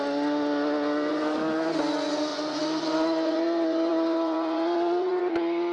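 Racing motorcycle coming through flat out. Its high-revving engine note climbs steadily as it approaches and passes about five seconds in.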